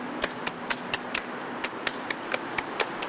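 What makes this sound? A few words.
hand claps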